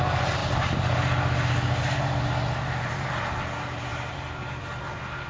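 The diesel engine of a Union Pacific EMD SD90/43MAC locomotive running with a steady low drone as it moves away, fading gradually.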